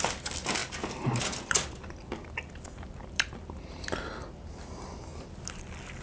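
A person biting and chewing a burrito close to a clip-on microphone: irregular small mouth clicks and smacks.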